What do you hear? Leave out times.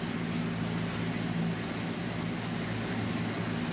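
A steady, loud, low mechanical hum that does not change.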